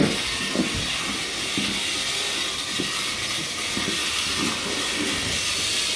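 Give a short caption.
Battery-powered TrackMaster toy trains running on plastic track: a steady whirring hiss of their small motors, with scattered clicks and knocks from wheels and track.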